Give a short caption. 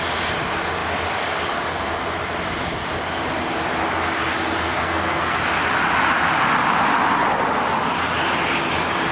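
Twin rear-mounted jet engines of a Gulfstream business jet on landing approach: a steady rush with an engine hum underneath.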